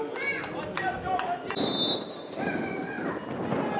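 Footballers shouting to one another on the pitch during play, several loud calls in a few seconds, with a few sharp knocks and a short high tone about halfway through.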